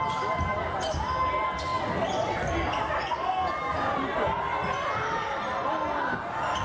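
Basketball game on a hardwood gym court: the ball bouncing on the floor amid voices, echoing in the gymnasium.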